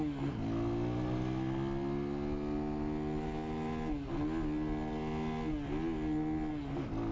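Missile 250cc timing-chain motorcycle engine pulling along the road. Its note climbs steadily and dips briefly about four times.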